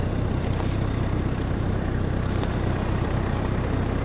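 An engine running steadily at idle: a low, even hum that holds at one level throughout.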